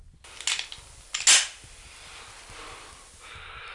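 Two sharp hits in a scuffle, under a second apart, the second the louder, over low rumbling movement; heavy breathing comes in near the end.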